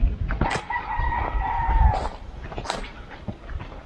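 A rooster crowing once, starting about a second in: one long held call that dips at the end. Footsteps and rustling on a dirt path run underneath.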